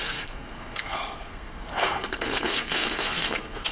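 Metal utensils picking braised chicken breast meat off the bone in the pot, with a few light clicks and soft scraping, and hissy mouth and breath noises close to the microphone.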